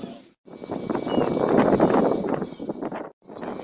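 Wind buffeting the microphone: a rough, fluctuating rush of noise, broken twice by brief dropouts where the shots change.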